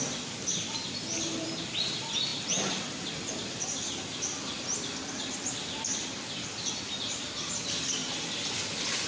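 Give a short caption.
Outdoor ambience with small birds chirping on and off over a steady background hiss.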